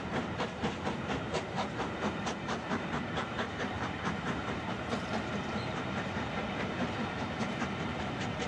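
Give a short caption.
Passenger coaches of a train rolling past at speed.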